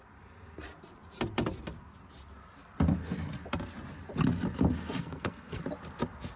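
Hands knocking and scraping against the wooden coop boards and nest box while reaching under a sitting hen for her egg. The loudest knock comes about halfway through and two more follow close together. Near the end a hen starts clucking.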